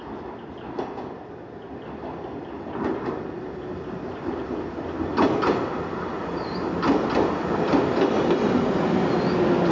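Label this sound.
electric train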